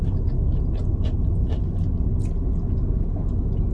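A person chewing a crispy breaded fried chicken tender: faint, irregular crunches over a steady low rumble.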